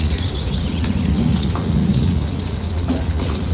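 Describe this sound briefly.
Hot oil sizzling and spitting steadily around whole boiled eggs frying in a pan.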